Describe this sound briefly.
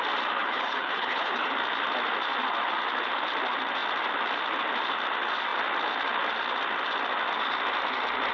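Steady hiss of radio static from an Eton Elite Traveler portable radio's speaker, with no voice coming through.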